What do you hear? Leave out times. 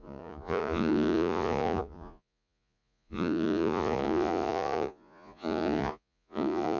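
Brown bear roaring.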